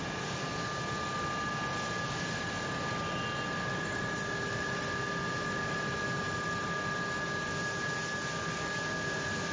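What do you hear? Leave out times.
CNC nesting router machining a wood panel: the spindle makes a steady high whine of several tones over a loud, even rush of cutting and dust-extraction noise.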